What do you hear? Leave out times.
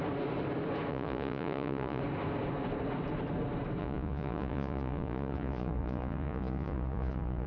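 Boeing KC-135 Stratotanker's four jet engines rumbling loudly as it climbs out overhead and moves away, with a wavering tone that slowly falls over the low roar.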